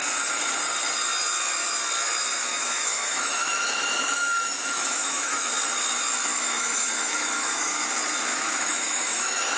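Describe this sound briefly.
Ryobi circular saw running continuously as it is pushed lengthwise through a cedar deck board, ripping it along a marked line.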